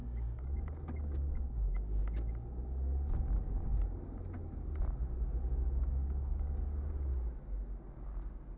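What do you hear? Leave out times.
A car engine idling, heard from inside the cabin, with a steady turn-signal ticking while the car waits to pull out.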